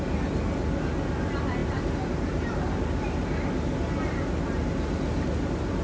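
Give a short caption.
Steady low drone of a Star Ferry's engine with the rush of harbour water, heard on board, with faint voices in the background.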